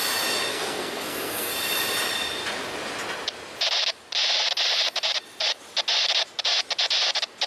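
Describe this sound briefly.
Intermodal freight cars rolling past at close range, wheels on rail with thin high squeal tones over the rolling noise.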